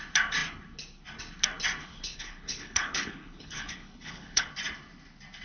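Hand wire cutters snipping and working steel woven-wire field fence: an irregular run of a dozen or so sharp metallic clicks and snaps.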